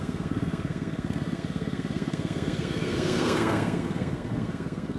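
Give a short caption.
Single-cylinder Hero HF Deluxe motorcycle engine running steadily while riding along.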